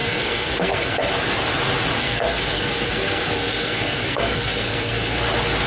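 Pangasius fillet and sliced onions sizzling gently in teriyaki sauce in a nonstick frying pan, as a utensil stirs the onions. There are several sharp taps of the utensil against the pan, the loudest about two and a half seconds in.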